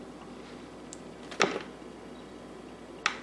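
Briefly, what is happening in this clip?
Handling noise.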